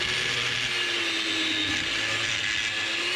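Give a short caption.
Mains-powered angle grinder cutting into the hardened shackle of a Litelok X3 lock, which has fused ceramic under its coating.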